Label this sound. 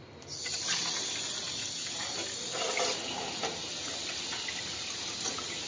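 water tap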